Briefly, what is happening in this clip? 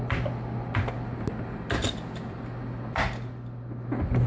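Commodore 64 keyboard keys clicking one at a time as a command is typed, irregularly spaced.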